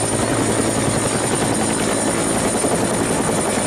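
Two-bladed Bell Huey-type helicopter hovering: a steady, rapid beat of the main rotor blades under a steady high whine.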